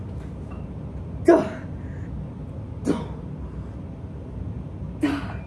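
Three sharp, forceful exhalations, huffs of effort with repetitions of a one-arm dumbbell wrist curl, about a second and a half to two seconds apart; the first is the loudest.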